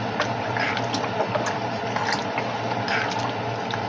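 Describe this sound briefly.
Thin flour-and-water gravy being stirred in a saucepan.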